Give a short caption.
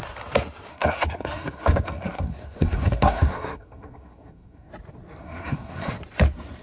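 A ragdoll cat at the mouth of a cardboard box.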